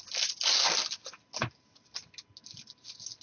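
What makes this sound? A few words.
card pack wrapper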